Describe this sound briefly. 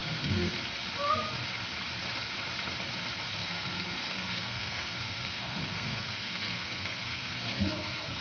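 Pieces of liver sizzling steadily in a frying pan.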